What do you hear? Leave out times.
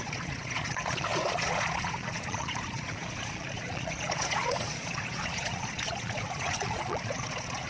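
Shallow muddy water trickling and running steadily, with a few brief splashes from hands and feet moving through it.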